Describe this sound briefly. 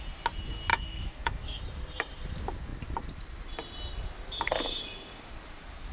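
Steady roadside traffic rumble, with scattered sharp clicks and knocks from a rolling pin rolling out dough on a marble slab.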